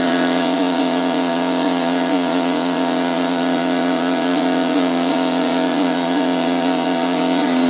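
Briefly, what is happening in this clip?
Zenoah ZG62 62cc single-cylinder two-stroke petrol engine of a giant-scale RC Corsair model on a ground run.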